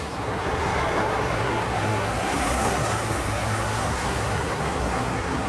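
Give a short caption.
Steady engine-like rumble with a low hum, running evenly throughout.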